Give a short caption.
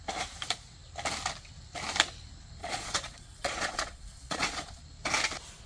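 A long-handled tool dragged through dry fallen leaves on bare earth, gathering them into a pile.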